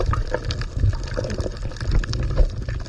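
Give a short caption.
Sea water sloshing and gurgling around a swimmer's camera, over a steady low rumble.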